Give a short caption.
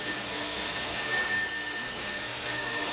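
Spindle of a 5-axis CNC router carving a block of wax with a slim bit.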